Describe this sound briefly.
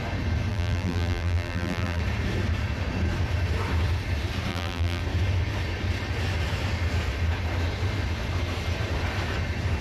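CSX coal train's freight cars rolling past close by: a steady, heavy low rumble of steel wheels on rail, with scattered wheel clicks and clanks.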